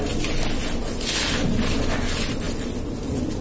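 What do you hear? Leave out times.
Dry, gritty red dirt and crumbly red brick pieces being crushed and sifted through bare hands: irregular crunching and the soft patter of dust and grit falling onto the pile.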